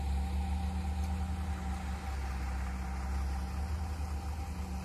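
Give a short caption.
Heavy diesel truck engines of a concrete mixer truck and concrete pump running steadily.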